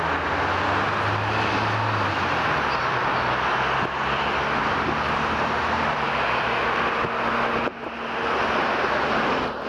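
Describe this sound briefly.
Boeing 787-8 Dreamliner jet airliner on final approach, its engines giving a steady loud rushing roar as it comes in low.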